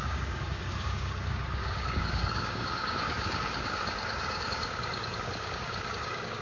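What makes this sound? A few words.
bulldozer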